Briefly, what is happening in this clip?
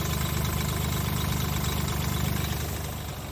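Scania R tractor unit's diesel engine idling steadily.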